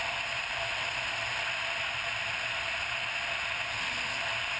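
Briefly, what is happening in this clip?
Suzuki DR800's big single-cylinder engine running steadily at cruising speed, mixed with a constant rush of wind and road noise on the microphone.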